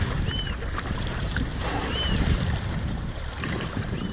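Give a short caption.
Wind buffeting the microphone over kayak paddle strokes dipping and splashing in open water.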